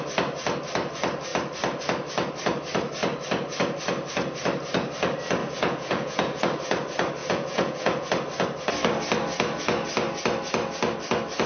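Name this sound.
power hammer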